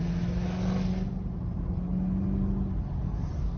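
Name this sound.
car engine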